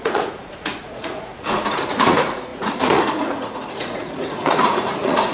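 Steel pots and lids clattering and knocking on a flat hand cart as things are set on it and it is pushed across a concrete floor: a string of irregular metallic knocks.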